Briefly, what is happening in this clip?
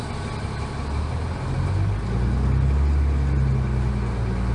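Cummins ISC inline-six diesel engine of a 2001 New Flyer D30LF transit bus, heard from inside the passenger cabin: idling.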